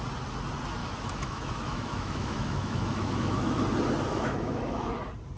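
Inside a 2014 BMW coupe under way: engine and road noise filling the cabin, swelling as the car pulls about two and a half to three and a half seconds in, then dropping off abruptly near the end.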